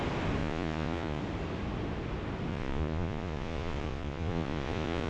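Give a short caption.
Storm surf breaking and washing up a sandy beach in a steady, loud rush, with wind buffeting the microphone.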